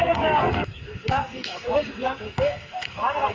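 A volleyball being struck by players' hands: several sharp smacks, the loudest about a second in, with voices calling out between the hits.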